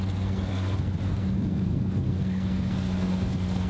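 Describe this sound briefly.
Steady low engine hum and rumble, with wind buffeting the microphone.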